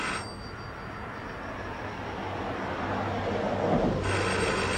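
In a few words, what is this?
telephone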